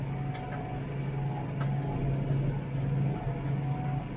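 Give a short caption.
New Holland T7 tractor engine running steadily under load while pulling a five-furrow plough, heard as an even drone from inside the cab, with a few faint clicks and rattles.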